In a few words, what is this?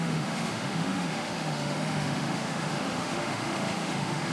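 ATV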